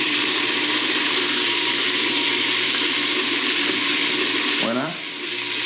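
A steady hiss with a faint low hum underneath, dipping briefly about four and a half seconds in.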